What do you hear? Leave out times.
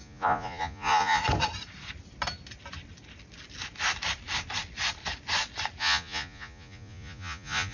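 Chef's knife slicing and chopping an onion on a cutting board.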